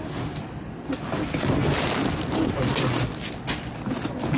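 Intermittent rustling and handling noise as a Michael Kors monogram backpack is lifted out of a paper shopping bag and turned about, with a few sharp clicks.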